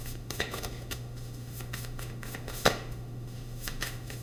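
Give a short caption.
Tarot cards handled and dealt onto a wooden table: a scatter of quick papery flicks and snaps.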